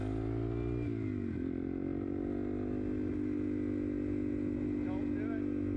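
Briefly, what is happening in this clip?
Yamaha TW200's air-cooled single-cylinder four-stroke engine running as the bike rides along.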